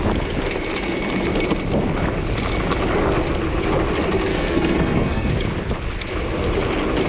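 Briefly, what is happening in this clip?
Luna X2 electric mountain bike rolling over a dry dirt trail: steady tyre noise with a continuous clatter of small rattles and knocks from the bike.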